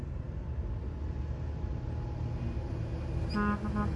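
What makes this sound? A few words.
truck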